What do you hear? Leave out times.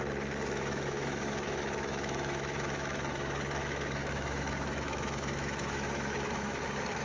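Light turbine helicopters flying low, hovering and lifting off close by: a steady, pitched rotor and engine drone.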